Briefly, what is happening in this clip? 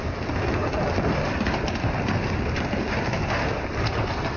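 Continuous rushing hiss and splash of seawater spray jetting from a pole-and-line fishing boat's hull sprinklers onto the sea, mixed with wind and water noise along the hull, with many small splashes and knocks.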